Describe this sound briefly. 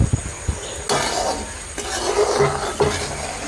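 Steel ladle scraping and clinking against a steel kadai as sugar syrup is stirred near boiling.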